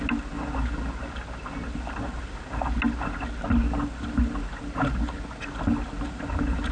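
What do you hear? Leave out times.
Small waves lapping and slapping against the hull of a small wooden sailing dinghy under way.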